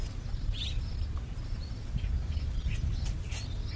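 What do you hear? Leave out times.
Small birds chirping in short, scattered calls over a steady low rumble of wind on the microphone.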